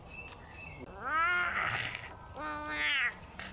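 A young boy imitating a lion's roar with his voice: two drawn-out roars of about a second each, the first rising and then falling in pitch, the second rising.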